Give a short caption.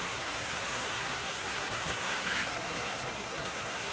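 Steady rushing wind and road noise from a car driving at speed.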